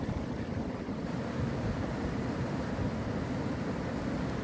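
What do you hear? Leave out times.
Floodwater pouring over a low causeway and churning into white water, a steady rushing noise that does not change.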